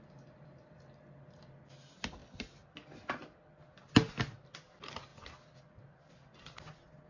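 Light knocks and clatters of kitchen things being handled on a countertop, a handful of sharp taps, the loudest about four seconds in as a white plastic cutting board is set down.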